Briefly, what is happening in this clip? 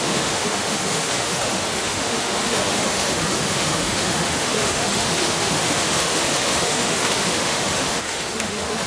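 Steady rain sound, an even hiss with no breaks.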